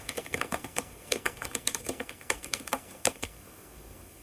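Cat's claws clicking and crackling on a corrugated-cardboard scratcher, a quick irregular run of light clicks that stops about three and a half seconds in.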